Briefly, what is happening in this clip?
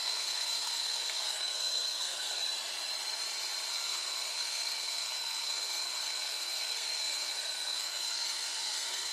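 Brazing torch burning steadily, a loud even hiss with a thin high whistle through it, as its flame heats the copper liquid-line joint on an air-conditioner evaporator coil.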